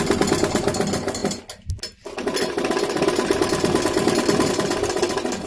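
Domestic sewing machine stitching in a fast, even rattle, sewing down a twice-folded hem on a sleeve edge. It stops briefly about one and a half seconds in, then runs again until just before the end.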